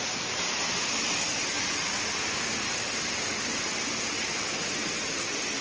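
Steady rushing of falling water from an indoor waterfall, with a brief low bump near the end.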